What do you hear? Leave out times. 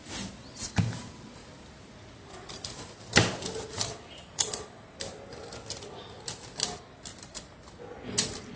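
Irregular small metallic clicks and clinks of brass clock parts being handled as an antique mechanical alarm clock movement is taken apart, its top plate lifted off and its wheels picked out by hand.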